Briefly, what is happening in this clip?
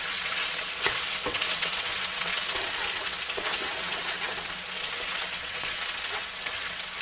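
Diced bread dumplings, bacon, onion and egg sizzling in a frying pan while a wooden spatula stirs and scrapes through them, with a few sharp knocks of the spatula against the pan.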